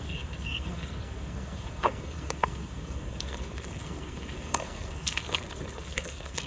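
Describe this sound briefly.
Open-air field ambience.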